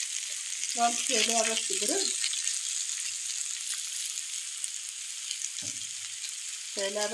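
Grated vegetables and diced chicken breast frying in oil in a pan with a steady sizzle, stirred with a silicone spatula.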